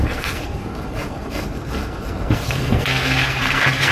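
Paper pattern sheet being handled and cut with scissors: faint rustling at first, growing louder in the last second or so, with a sharp snip about three seconds in.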